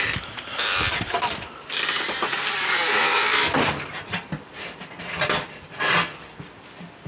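Rustling and handling noises in a hay-strewn wooden rabbit hutch, then one sharp knock a little under four seconds in, followed by two lighter knocks.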